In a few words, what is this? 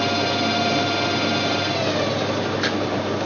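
metal lathe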